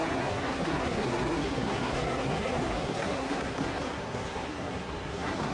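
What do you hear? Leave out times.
Sea waves surging and breaking over low rocks.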